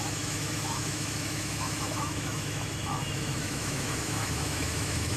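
An engine idling steadily, a low hum that grows slightly louder near the end, with faint voices in the background.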